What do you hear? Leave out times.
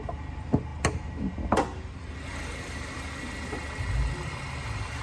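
The 2019 Chevrolet Camaro's 2.0-litre turbocharged four-cylinder engine idling steadily, with a faint steady whine over the low hum.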